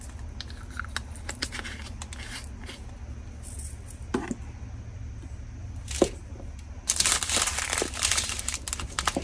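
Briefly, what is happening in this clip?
Small plastic zip bags of diamond painting drills crinkling as they are handled.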